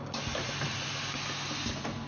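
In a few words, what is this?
laminator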